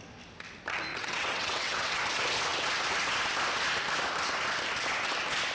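Audience applauding, starting suddenly about a second in and holding steady.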